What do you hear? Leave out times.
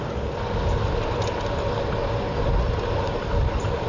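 Riding a hybrid bicycle on a paved path: the steady rolling hum of Specialized Pathfinder tyres on asphalt.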